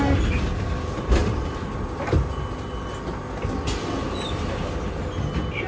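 Bus exit door with a Nanjing Kangni door mechanism opening and closing: a sharp clunk about one and a half seconds in, a second clunk a second later and a softer one near four seconds. Underneath is the steady hum of the stopped electric bus.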